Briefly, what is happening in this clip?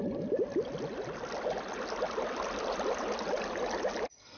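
Shallow stream water gurgling and babbling with many quick bubbling notes.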